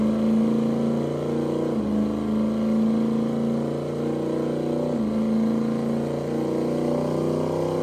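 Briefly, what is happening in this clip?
Twin-turbocharged Ford Coyote V8 running on a chassis dyno. It holds steady speeds that step up several times as it is brought up to the pull.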